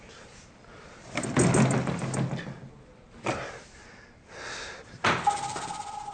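Thuds and knocks at a door and wall. The loudest is a sharp hit about five seconds in, followed by a ringing tone that lasts over a second.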